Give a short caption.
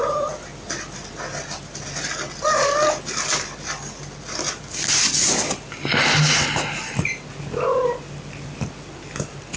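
Kittens mewing.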